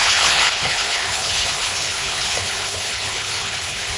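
Chopped zucchini, onions and tomatoes sizzling in hot oil in a pot, stirred with a silicone spatula. The sizzle eases gradually.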